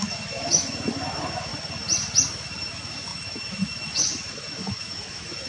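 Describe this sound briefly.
Outdoor forest ambience: a steady high insect drone.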